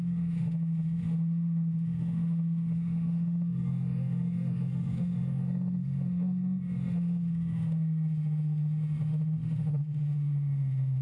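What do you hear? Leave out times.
Onboard sound of a Kawasaki sport motorcycle's engine under way, with wind rush over the microphone. The engine note holds fairly steady.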